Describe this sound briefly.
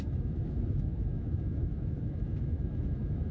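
Airbus A320 passenger-cabin noise in flight: the steady low roar of the jet engines and the airflow over the fuselage, with a faint steady high whine. A few faint, sharp clicks are scattered through it.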